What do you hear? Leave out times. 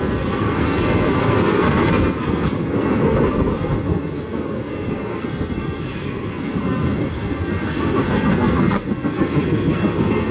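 Freight train flatcars rolling past: a steady rumble of steel wheels on the rails, with a rapid clickety-clack of wheels over the rail joints, swelling and easing in loudness.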